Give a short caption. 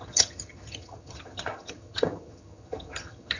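Close-up eating sounds of two people chewing and biting chicken on the bone with millet dhido and curry, eaten by hand: irregular wet mouth smacks, clicks and crunches.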